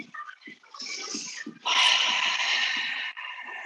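A loud, whooshing exhale of breath close to the microphone starts about two seconds in and fades over a second and a half. Before it come a few short, soft knocks of movement.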